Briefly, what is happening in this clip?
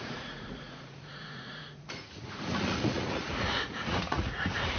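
A man breathing heavily, with soft rustling and small clicks as he moves.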